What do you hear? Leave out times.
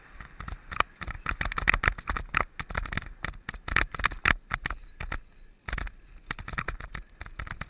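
Mountain bike clattering and rattling over rough ground, with tyre noise and wind rumble on the microphone.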